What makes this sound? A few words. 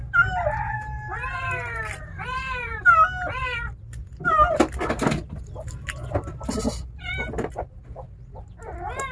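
cat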